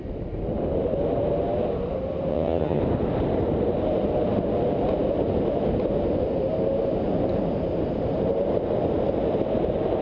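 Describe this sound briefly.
Wind rushing over an action camera's microphone in tandem paraglider flight.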